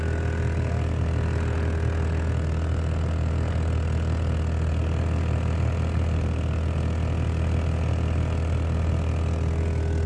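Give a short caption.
Harbor Freight 459cc single-cylinder gas engine running steadily at speed, pushing a jon boat across open water.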